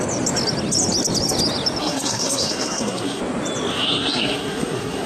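Small birds chirping in quick, high twittering runs, with one more chirp near the end, over a steady low background noise of the street.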